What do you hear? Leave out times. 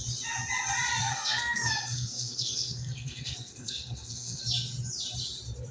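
Birds chirping repeatedly in short sweeps.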